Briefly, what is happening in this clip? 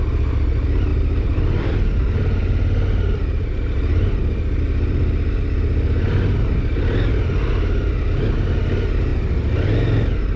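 KTM 1290 Super Adventure R's V-twin engine running at changing revs, with scattered rattles and knocks from the bike over rough ground.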